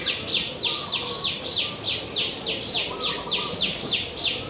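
An insect's pulsed buzzing call, short high-pitched buzzes repeating about four to five times a second without a break.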